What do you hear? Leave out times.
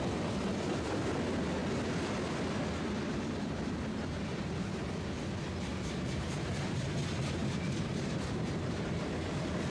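CSX mixed manifest freight train rolling past at close range: covered hoppers and flatcars give a steady rumble with the clickety-clack of wheels over the rails.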